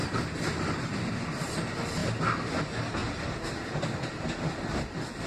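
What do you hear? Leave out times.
Kawasaki R188 subway car running along the track, heard from inside the car: a steady rumble and rattle of wheels on rail with some clicking of rail joints.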